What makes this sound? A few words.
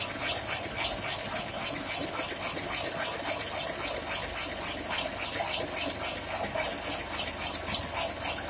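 jackfruit slicer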